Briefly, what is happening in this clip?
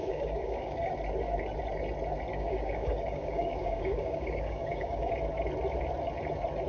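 Aquarium filter running: a steady low hum with continuous water bubbling.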